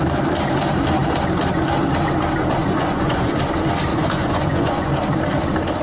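Small home-built gamma-type Stirling engine, fired by a methylated-spirits burner, running on its own with a steady mechanical hum and a regular ticking from its linkage at about five ticks a second. The ticking gets fainter in the second half.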